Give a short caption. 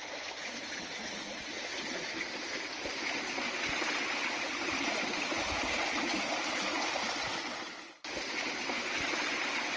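A small stream running over stones, a steady rush of water.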